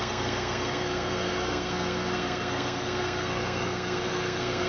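87.5 kVA emergency diesel generator running at steady speed just after its battery start: a loud, even engine drone with a constant hum.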